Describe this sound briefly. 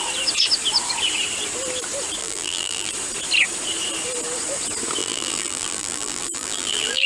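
Wild birds calling and chirping at dusk.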